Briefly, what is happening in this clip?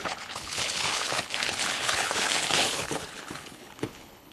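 Plastic poly mailer and paper crinkling and rustling as a package is unpacked by hand, with scattered clicks and light knocks.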